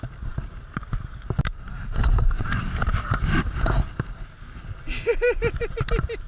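Knocks and rubbing from an action camera being picked up and moved, with a sharp knock a little under one and a half seconds in. Near the end comes a quick run of short high-pitched vocal sounds.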